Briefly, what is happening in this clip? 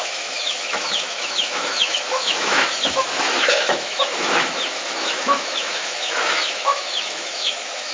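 Steady hiss of a steaming pot boiling on a cooking fire.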